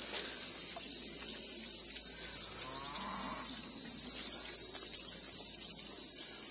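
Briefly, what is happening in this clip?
Dense, steady chorus of insects calling, high-pitched and unbroken.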